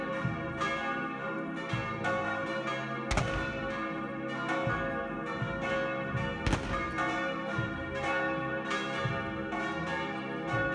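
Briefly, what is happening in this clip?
Church bells pealing continuously, several bells ringing together.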